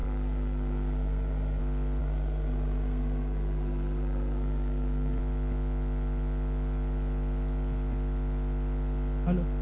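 Steady electrical mains hum with a buzzy series of overtones, carried in the live-stream sound feed while the commentary microphone is idle. Two faint short blips come near the end.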